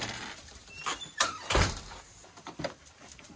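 Doors being opened and shut, with one heavy thud a little under two seconds in as the loudest sound, and a sharp knock near the end.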